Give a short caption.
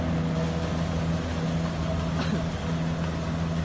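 Kubota combine harvester's diesel engine running steadily.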